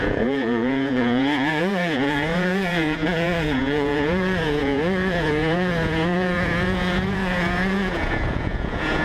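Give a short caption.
KTM 150 SX two-stroke single-cylinder engine revving hard under load on sand.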